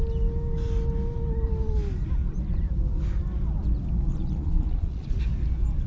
Unnamed Road, Louth, UK - grey seals ... donna nook ...
grey seals ... donna nook ... generally females and pups ... SASS ... birds calls ... skylark ... starling ... pied wagtail ... meadow pipit ... redshank ... dunnock ... curlew ... robin ... crow ... all sorts of background noise ...